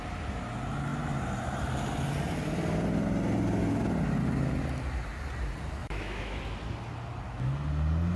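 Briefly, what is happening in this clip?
Several sports-car engines accelerating hard past one after another, each rising in pitch as it revs up through the gears.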